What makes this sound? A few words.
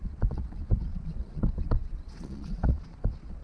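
kayak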